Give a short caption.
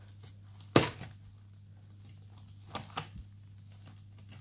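Storage sheets of metal cutting dies being flipped through and handled in a box: a few sharp clacks and rustles.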